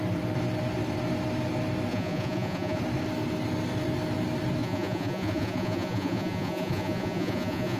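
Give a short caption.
Steady machine hum with two steady tones over an even background noise, like a fan running in a small room.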